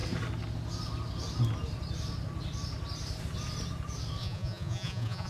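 Birds chirping in the surrounding trees: a running series of short high chirps, about two a second, over a steady low outdoor hum.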